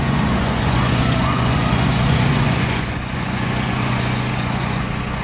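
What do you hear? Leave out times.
Steady background noise with a low engine drone and indistinct voices.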